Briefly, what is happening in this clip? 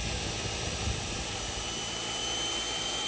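A 70 mm electric ducted fan in a 3D-printed turboshaft housing whines at high power, driving a printed power turbine with a propeller as its load. Its pitch climbs slowly and steadily as it is run up towards full power.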